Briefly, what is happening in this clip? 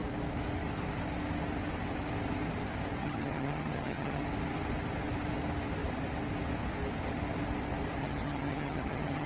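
An oil tanker's machinery droning steadily as the ship gets under way: a constant hum over a low rumble, with no change in level.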